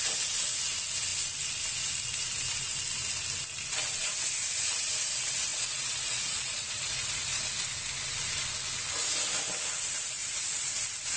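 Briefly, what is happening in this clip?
Lamb ribs frying in a preheated Saladmaster electric skillet: a loud, steady sizzle that starts suddenly as the meat goes into the hot pan.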